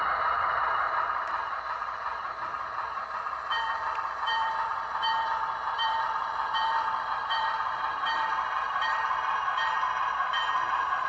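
Bachmann Alco SW4 model switcher running with a steady whine. About three and a half seconds in, a bell-like ding joins it and repeats about every three-quarters of a second.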